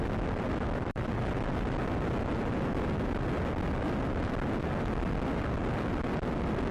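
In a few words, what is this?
wind noise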